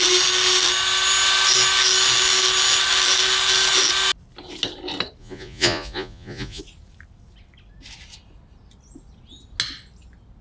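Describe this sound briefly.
Scattered handling knocks and clicks.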